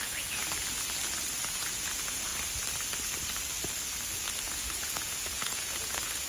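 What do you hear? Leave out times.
Steady rain falling: a continuous hiss dotted with the sharp ticks of individual drops landing close by.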